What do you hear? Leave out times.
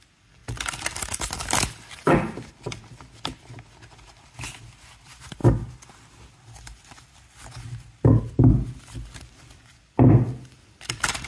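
A deck of tarot cards being shuffled by hand for the first time.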